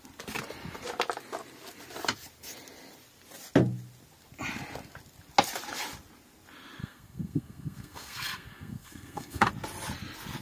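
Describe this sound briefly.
Handling noise of a hand-made fibreglass sunroof panel being lifted off the roof and turned in the hand: irregular knocks, clicks and scraping.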